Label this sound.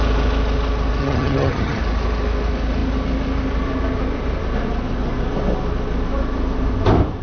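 vehicle engine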